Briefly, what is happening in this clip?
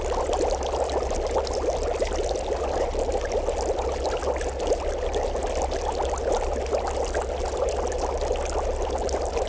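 Running water: a steady, even rush over a low steady hum.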